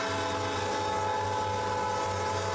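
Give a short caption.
Norfolk Southern SD40-2 diesel locomotives approaching and passing with a freight train, over the steady low drone of their EMD two-stroke diesel engines. The lead locomotive's air horn sounds in long blasts.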